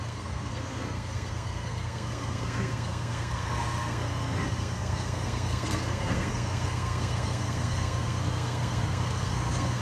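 Scania 113 truck's six-cylinder diesel running steadily on the road, heard from inside the cab as a loud, even low drone with tyre noise from the wet road. The exhaust pipe has a hole blown in it, which makes the truck noisy. The sound cuts off abruptly near the end.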